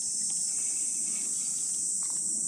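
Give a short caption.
Insects shrilling steadily in a continuous high-pitched chorus, with faint scattered clicks.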